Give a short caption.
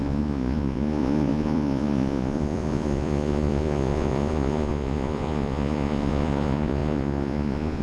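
Super Late Model dirt race car's V8 engine heard from inside the cockpit, running at low speed with its pitch gently rising and falling as the throttle comes on and off.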